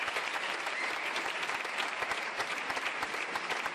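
Theatre audience applauding steadily, calling for an encore, with a brief whistle about a second in.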